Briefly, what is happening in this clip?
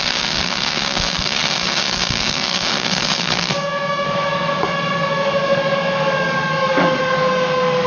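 Lincoln Power MIG 260 welding a bead with .035 solid wire under argon/CO2 shielding gas on quarter-inch steel at 21 volts and 370 inches per minute wire speed.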